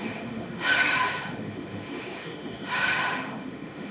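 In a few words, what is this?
breathing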